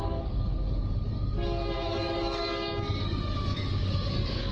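Union Pacific diesel locomotives leading a grain train pass close by, the engines rumbling deep and steady. The air horn sounds in blasts: one ends just after the start, a longer one runs from about a second and a half to three seconds in, and another begins right at the end.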